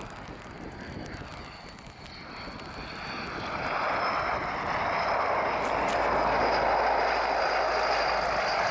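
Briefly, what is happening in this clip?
Transall C-160's two Rolls-Royce Tyne turboprop engines during the landing rollout on the runway.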